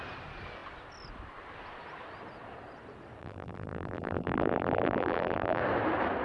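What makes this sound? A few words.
jet fighter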